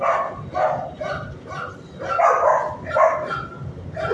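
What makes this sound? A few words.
dog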